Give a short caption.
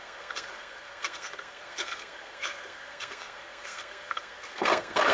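Small metal clicks and scrapes of a GAZ-66 carburetor's parts being handled and fitted together during reassembly.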